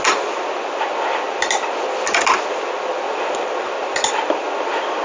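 A handful of computer keyboard key presses and mouse clicks, short and sharp, spread out with quiet gaps between them.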